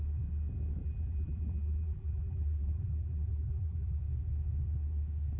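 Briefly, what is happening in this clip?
Steady low drone of a passenger ferry's engines heard on board, with a few constant hums above it.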